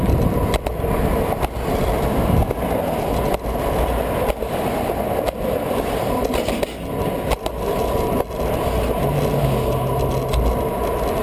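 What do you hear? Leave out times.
Steady rolling road noise of a bicycle ridden over a concrete bridge sidewalk, heard through a handlebar-mounted camera, with many small knocks and rattles from bumps in the surface. Car traffic runs alongside.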